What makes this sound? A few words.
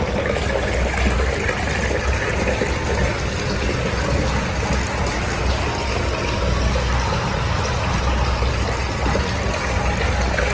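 water pouring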